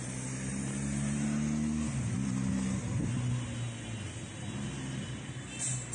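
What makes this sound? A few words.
vehicle engine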